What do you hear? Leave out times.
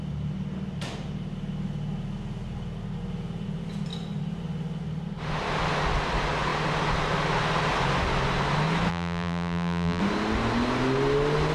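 2020 Porsche 718 Spyder's 4.0-litre naturally aspirated flat-six, breathing through a Tubi Style catback exhaust, running on a chassis dyno.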